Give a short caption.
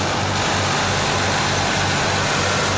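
Tractor-driven wheat thresher running steadily as wheat straw is fed in: the New Holland Ghazi tractor's engine drone under the whirring hiss of the threshing drum and blower.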